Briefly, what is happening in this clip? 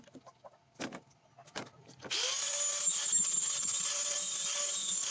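Electric angle grinder running against plywood with a steady whine.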